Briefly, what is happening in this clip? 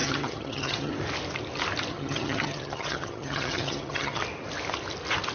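A hand squishing and kneading raw chicken pieces in a wet spice masala in a pot, a soft wet squelch with each squeeze, repeating irregularly.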